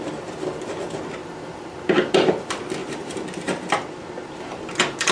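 A few short clicks and scrapes of a screwdriver and wires being worked at a smoke detector base as the wires are separated at the terminals, in small clusters about two seconds in, about three and a half seconds in and near the end.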